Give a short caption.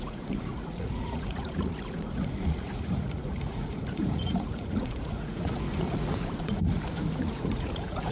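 Small fishing boat drifting on the water: steady sloshing of water against the hull and wind on the microphone.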